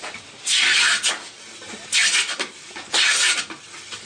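Compass plane shaving the curved edge of a mahogany seat slat in four strokes, about one a second, each a short rasp of the blade taking off the high spots to fair the curve.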